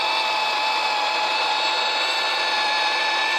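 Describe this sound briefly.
Bauer battery chainsaw cutting through a fallen cherry log.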